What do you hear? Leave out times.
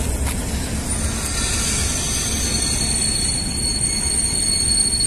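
Freight train with two class 742 diesel locomotives approaching and passing, engines rumbling low and growing louder.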